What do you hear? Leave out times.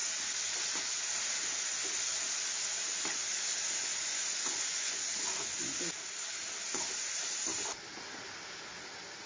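Chopped onions and green chillies sizzling in hot oil in a metal kadai, stirred with a perforated metal spoon that scrapes against the pan.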